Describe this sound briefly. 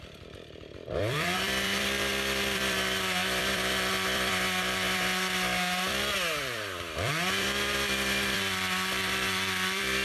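Gas chainsaw idling quietly.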